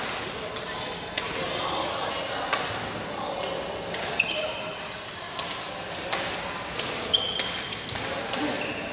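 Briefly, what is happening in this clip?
Badminton rackets striking shuttlecocks in a reverberant sports hall, sharp irregular hits from several courts, mixed with short high squeaks of shoes on the court floor and the steady chatter of players.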